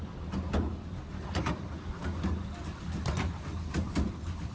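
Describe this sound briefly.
Miniature railway train running along its track, heard from on board: a steady low rumble with frequent irregular clicks and rattles from the wheels and carriage.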